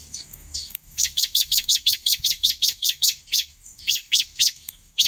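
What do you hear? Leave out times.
Bar-winged prinia (ciblek) calling.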